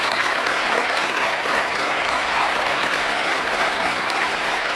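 Large audience applauding: dense, continuous clapping that holds steady throughout.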